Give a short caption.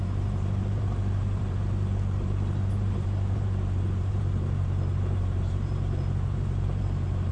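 Single-engine light aircraft's piston engine and propeller running at low taxi power: a steady, even low drone.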